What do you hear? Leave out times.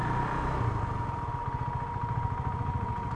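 Motorcycle engine running at a steady cruise as the bike rides along, with a fast, even beat of firing pulses. A thin steady high-pitched whine sits alongside it.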